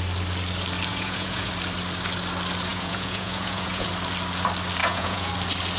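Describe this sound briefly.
Sliced onions and tomatoes sizzling as they fry in oil in an aluminium pot, stirred with a spatula, with sharp clicks now and then.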